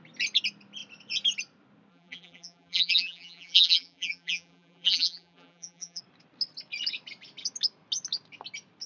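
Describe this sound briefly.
Lovebirds chattering in a busy run of short, high-pitched chirps and squeaks.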